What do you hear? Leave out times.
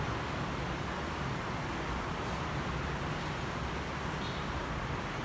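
Steady city road traffic, mostly motorbikes and cars with buses passing.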